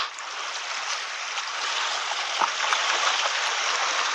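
Seawater trickling and washing among shore rocks: a steady rushing hiss, with a brief louder splash just after the start and a few small clicks.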